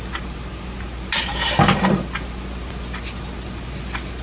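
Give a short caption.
Scattered clinks, knocks and short scrapes of kitchen utensils against a pan and ceramic dishes as a braised tofu dish is served into a bowl and set down. A steady low hum runs underneath.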